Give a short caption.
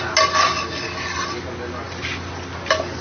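Metal spoon scraping and knocking against a stainless steel frying pan as sauce is scraped out onto a plate.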